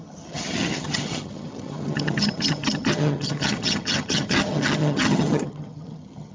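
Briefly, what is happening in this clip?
Cordless impact driver hammering on a stubborn, rusted scissor pivot screw through a thinned flathead bit, a rapid rattle of impacts.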